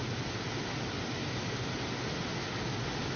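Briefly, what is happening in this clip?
A small waterfall, about 2 to 3 m high, rushing steadily over rocks with a heavy flow of water.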